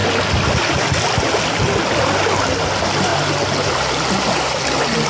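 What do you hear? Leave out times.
Shallow, rocky stream flowing over stones in small riffles: a steady rush of running water.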